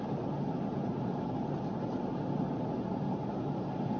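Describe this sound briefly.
Opel Astra H OPC's turbo four-cylinder idling at a standstill.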